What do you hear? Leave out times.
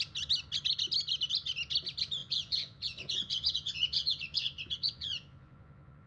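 A caged white-eye (pleci) singing in full voice: rapid, high twittering runs.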